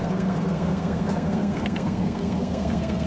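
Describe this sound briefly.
ZiU-682 trolleybus under way: a steady traction-motor hum over road and tyre noise.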